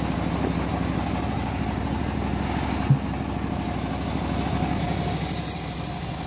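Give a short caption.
Homemade engine-driven bandsaw running steadily as its blade rips through a short teak log.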